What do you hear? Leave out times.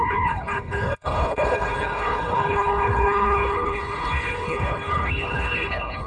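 Crowd shouting and cheering.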